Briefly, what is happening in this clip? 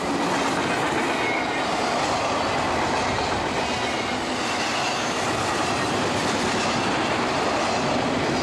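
Double-stack intermodal freight train's container well cars passing close by: a steady rumble and rattle of steel wheels on the rails.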